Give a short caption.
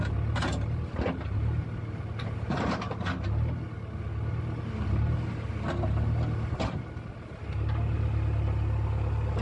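JCB 3DX backhoe loader's diesel engine running and swelling under load as the backhoe arm works, with about eight sharp knocks of the bucket and stones striking each other.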